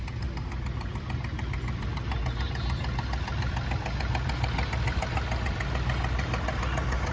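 Red Renault tractor's engine running at low revs as it drives slowly up and past, a steady rumble with even firing pulses that grows louder as it nears.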